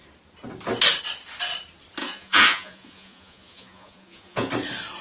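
A few short, scattered clinks and clatters of cutlery against bowls of noodles as they are eaten.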